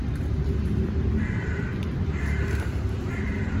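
A bird calling three times, about a second apart, each call short and harsh, over a steady low rumble.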